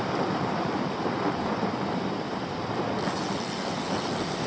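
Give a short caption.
Steady rushing of wind on the microphone, mixed with the rumble of e-bike tyres rolling along a tarmac lane.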